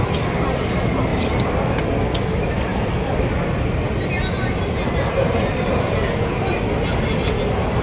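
Steady outdoor background noise with faint, indistinct voices in the distance, and a few sharp clicks about one and a half seconds in.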